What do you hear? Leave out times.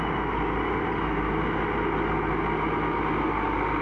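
New Holland T5060 tractor's four-cylinder diesel engine running steadily under load as it pulls a cultivator through the soil. It grows gradually louder as the tractor comes closer.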